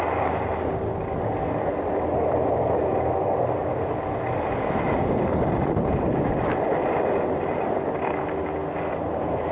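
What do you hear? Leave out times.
Wind rushing over the microphone of a camera carried downhill by a skier, swelling and easing in long waves as the speed changes.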